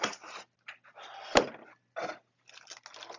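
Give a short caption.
Handling noise of espresso maker parts in a cardboard box: rustling of packaging and plastic wrap.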